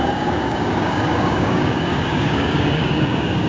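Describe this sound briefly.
JR West-built 521 series electric train pulling away and accelerating past.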